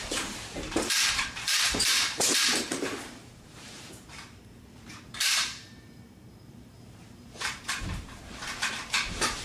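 Rapid gunfire sounds from a staged shootout: a flurry of quick shots, a lull, one loud single shot about five seconds in, then more shots toward the end.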